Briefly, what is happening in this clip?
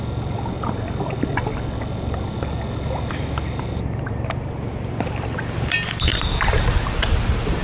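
Rainforest ambience: a steady high-pitched insect drone with short, high bird chirps scattered over it. Irregular knocks and low rumbles from the camera being handled come through throughout.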